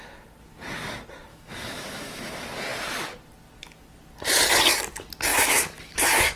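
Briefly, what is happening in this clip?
Close-miked eating of udon noodles in broth: several loud slurps of thick noodles, with chewing between them.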